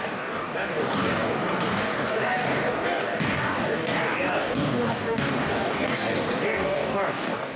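Basketball dribbled on a gym floor: a steady rhythm of bounces, about three every two seconds, starting about a second in, over the chatter of people in the hall.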